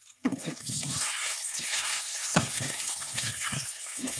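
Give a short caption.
Strips of beef sizzling in a hot frying pan.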